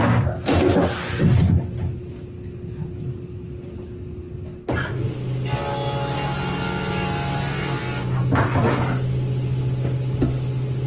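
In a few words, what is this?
wood knocks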